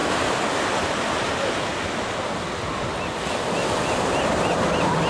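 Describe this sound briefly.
Pacific surf washing onto a sandy beach.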